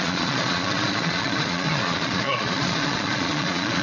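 Steady drone of running machinery, with a low hum and a thin, constant high whine, unchanging throughout.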